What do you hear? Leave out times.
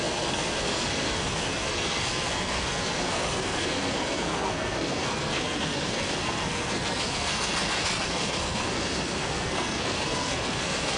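Freight train of empty grain cars rolling past at close range: a steady, loud noise of steel wheels on the rails, holding even throughout.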